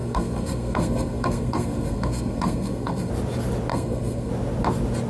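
Chalk writing on a chalkboard: a string of short, sharp, irregular taps and scratches as characters are written stroke by stroke, faint.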